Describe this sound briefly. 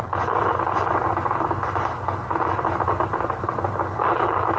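Fireworks crackling and popping in a dense, continuous barrage, heard thin and muffled through a television's small speaker. A steady low hum runs underneath.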